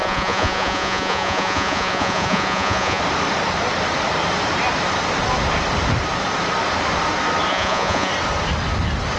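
Steady noise of heavy machinery and diesel engines working across a demolition site, with a few faint steady whines and indistinct voices in the mix.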